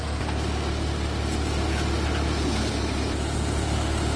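A Massey Ferguson 5245 tractor's diesel engine running under steady load, driving a Dashmesh paddy thresher through its PTO. The thresher's drum and blower whir under a steady low hum and a dense rushing noise as paddy is fed in.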